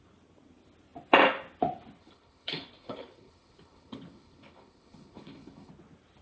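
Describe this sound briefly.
Kitchen handling noise: a glass jar and a plastic single-serve blender cup knocked and set down on a granite countertop, a scatter of sharp clinks and thuds.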